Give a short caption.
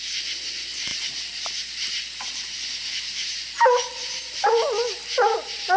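Coonhound puppies barking at a treed raccoon.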